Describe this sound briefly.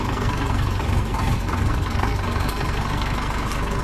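Mobile crane's diesel engine idling steadily.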